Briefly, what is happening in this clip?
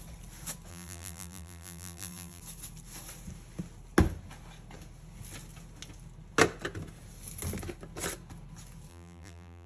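Pepper grinder being twisted over a dish of asparagus: a rapid, fine, dry rasping crackle as peppercorns are ground.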